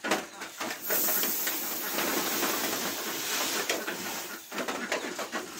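Grain poured from a sack into the rice mill's metal hopper: a steady rushing hiss that starts about a second in and lasts nearly four seconds, after a few knocks of handling.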